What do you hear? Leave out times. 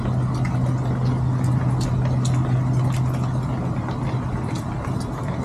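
Chickens pecking at feed.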